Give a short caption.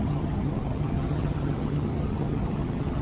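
Steady rush of a river running high and fast with runoff, with wind buffeting the microphone.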